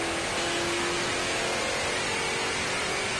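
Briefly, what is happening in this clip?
454 cubic-inch small-block Chevy stroker V8 running under load on an engine dyno.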